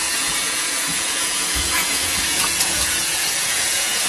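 Steady hiss of running water into a bathtub, with a few faint low thuds and splashes as a wet Alaskan malamute is scrubbed in the bath water.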